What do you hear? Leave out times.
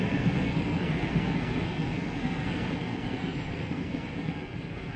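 Coal train's freight cars rolling past at a grade crossing, a steady rumble of wheels on rail, heard from inside a car.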